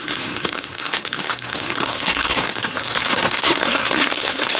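Clear plastic packet crinkling and rustling in the hands as it is opened, a dense run of quick irregular crackles.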